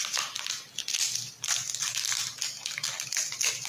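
A chocolate-bar wrapper crinkling and crackling as it is pulled open by hand: a run of irregular sharp crackles.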